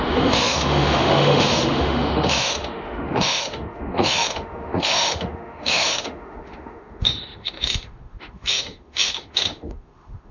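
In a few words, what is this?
ratchet wrench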